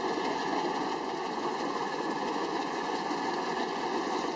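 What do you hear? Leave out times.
PKP ST43 diesel-electric locomotive running under power as it hauls a train of open freight wagons slowly past.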